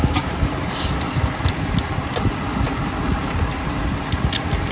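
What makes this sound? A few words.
wrench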